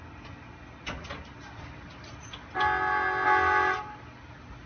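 Tokyu Setagaya Line tram running with a low rumble, and a single steady horn toot lasting just over a second, about three seconds in.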